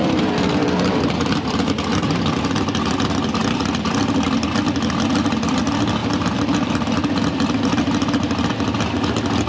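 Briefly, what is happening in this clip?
Drag-racing car engine running steadily at idle.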